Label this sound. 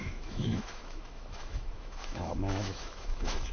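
cough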